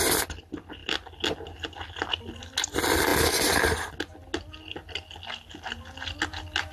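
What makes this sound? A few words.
noodle slurping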